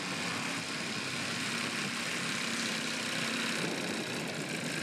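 The 156 cc engine of a 3.8 m RC-Pilot Bellanca model running steadily at low throttle while the model taxis.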